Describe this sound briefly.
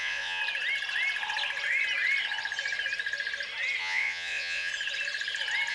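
Dense wildlife chorus.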